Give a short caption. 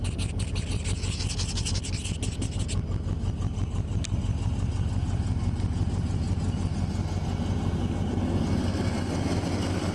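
1985 Oldsmobile Cutlass engine idling steadily, still cold from a start at about 10 degrees, with a fast even pulse.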